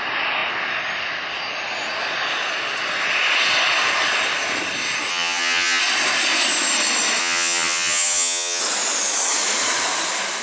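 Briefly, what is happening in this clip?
Jet airliner passing low overhead.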